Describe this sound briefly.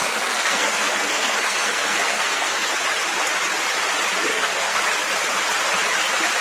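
A stream cascading over rocks.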